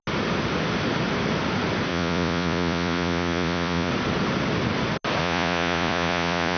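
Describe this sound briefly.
Merced River rapids, a loud, steady rush of fast white water.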